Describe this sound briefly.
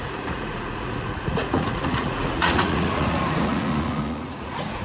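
Iveco side-loader garbage truck running while its hydraulic arm lifts and empties wheelie bins.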